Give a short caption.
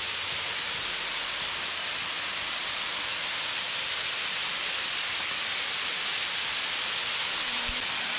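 Waterfall splashing down over rock ledges: a steady rush that grows slowly louder as it is approached.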